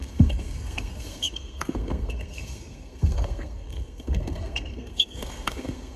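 Badminton singles rally: rackets striking the shuttlecock in sharp clicks, with sneakers squeaking and feet thudding on the wooden court floor.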